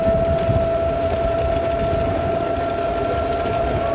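Battery-powered motor on a home-built motorised kick scooter whining at a steady, unchanging pitch while cruising, over a rough low rumble of wind and road.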